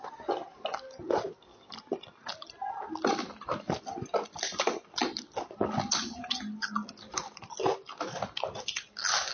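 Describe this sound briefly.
A person chewing and biting mouthfuls of puri, sabzi and crisp fried papad close to a clip-on microphone: a continuous run of crunches and wet chewing.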